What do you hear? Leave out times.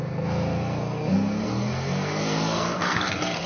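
A 2018 Ford Mustang GT's 5.0 Coyote V8 with resonator and cat delete, its exhaust ripping loud at steady revs.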